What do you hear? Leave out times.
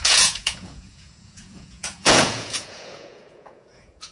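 Mossberg shotgun firing, about five loud shots.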